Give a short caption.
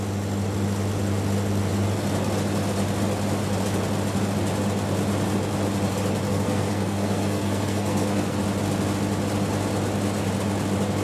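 Soft-serve ice cream machine running with a loud, steady motor hum and whir while soft serve is drawn from it.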